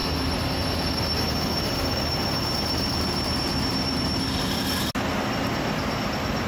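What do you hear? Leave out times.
A CNC vertical turret lathe's driven tool spindle chamfering bolt holes in a machined steel ring: a steady machine hum with high, steady whining tones from the spindle and cutter on the metal.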